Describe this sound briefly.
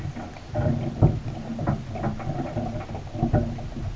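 Underwater ambience picked up by a camera sitting on the seabed: irregular clicking and crackling over a steady low hum.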